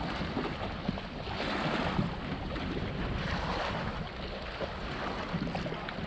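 Water rushing and splashing along the hulls of a Hobie Tandem Island sailing trimaran under way, with wind buffeting the microphone. The splashing swells up twice, about one and three seconds in.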